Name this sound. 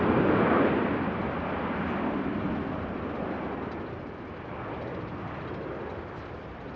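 jet engine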